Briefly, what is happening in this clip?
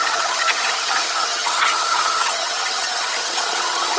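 Scattered light clicks and knocks of hands working the AC condenser and radiator loose from their plastic brackets, over a steady hiss.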